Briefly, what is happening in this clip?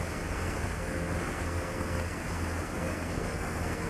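Wind buffeting the microphone in a low, uneven rumble, over a faint steady hum.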